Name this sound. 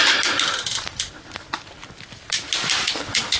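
clicks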